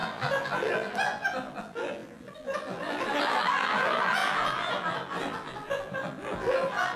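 Live comedy audience laughing at a punchline; the laughter dies down about two seconds in, then swells again.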